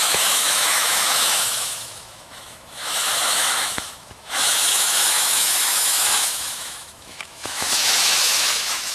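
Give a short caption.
Dry autumn leaves rustling and crunching as a small dog plunges and thrashes through a leaf pile, in four long bursts separated by brief pauses.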